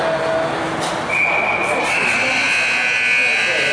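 Ice rink scoreboard buzzer sounding one long steady high tone, starting about a second in and running on, marking the end of the period. Voices in the rink carry on around it.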